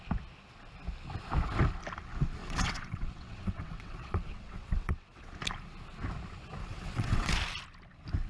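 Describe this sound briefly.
Whitewater rapids rushing and splashing against a kayak's bow-mounted camera.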